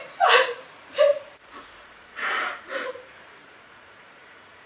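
A woman's short gasps and whimpering cries: several in quick succession in the first second or so, then a breathy gasp about two and a half seconds in, and a faint one soon after.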